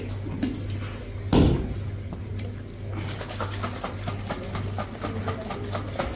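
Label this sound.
impacts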